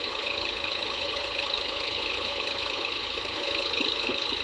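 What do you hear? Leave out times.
Tractor diesel engines running steadily while powering tractor-mounted hydraulic backhoe excavators that are digging soil.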